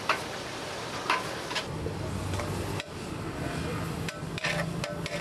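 Metal utensils clinking against dishes in a few sharp knocks, over steady background noise. A low hum comes in about one and a half seconds in.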